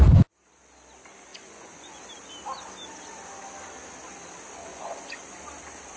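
Wind rumble on the microphone from walking outdoors cuts off abruptly about half a second in. It gives way to quiet shop room tone: a steady high-pitched whine with a few faint short chirps and occasional faint ticks.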